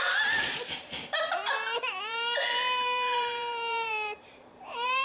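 Exaggerated, comic crying: a brief shriek, then two long, drawn-out wails with a short gap between them, from the soundtrack of a lip-sync clip.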